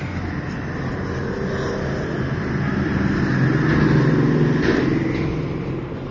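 KTM 390 Duke's single-cylinder engine running through an aftermarket Akrapovic-branded slip-on silencer. Its note swells louder toward the middle and eases back down.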